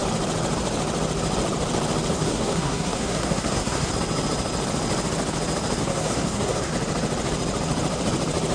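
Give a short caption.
Steady drone of a survey helicopter's engine and rotor, heard from inside the cabin, holding even throughout.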